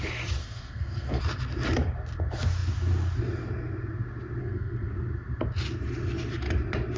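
Colouring-book pages being turned by hand: faint paper rustling and page flips, with a sharper flick about one and a half seconds in and a few more near the end.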